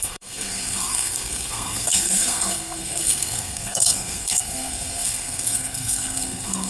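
Stainless-steel spoon and bowls clinking a few times as food is served out: once about one and a half seconds in, then twice close together around three and a half seconds in, over a faint steady high hiss.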